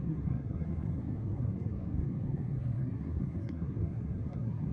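Passenger airliner cabin noise: a steady low rumble of the jet engines and rushing air, heard inside the cabin, with a faint steady hum above it.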